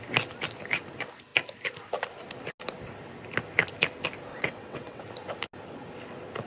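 Close-up biting and chewing of a piece of chalk coated in a brown paste: sharp, irregular crunches and crackles as the chalk breaks between the teeth. The sound cuts out briefly twice.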